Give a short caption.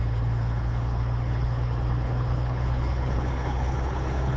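A heavy truck's diesel engine running steadily while driving, heard inside the cab as a low drone.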